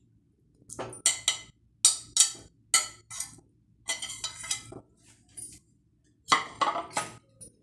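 A knife scraping and clinking against a ceramic plate as raw chicken cubes are pushed off it into a ceramic bowl: a run of short, sharp clinks and scrapes, with a louder cluster of clinks near the end.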